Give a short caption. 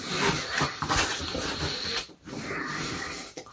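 A man eating vermicelli noodles from a foam takeout box: chewing a mouthful and breathing hard through his nose between bites, with a few small clicks from a plastic fork.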